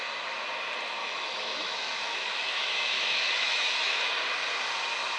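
Jet engines of an Airbus A320-family airliner running at taxi power: a steady rushing noise with a high, even whine.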